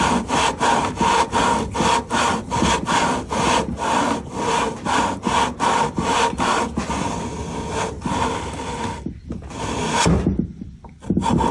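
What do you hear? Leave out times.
A lapping bar worked back and forth through scope rings coated with lapping compound, grinding the ring surfaces into alignment.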